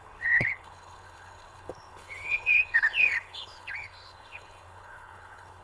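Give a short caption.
Birds chirping in several bouts of short, quick, sliding calls, over a steady background hiss.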